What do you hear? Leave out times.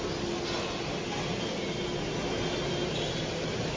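Street traffic: cars and motorcycles running and passing, a steady noise of engines and tyres.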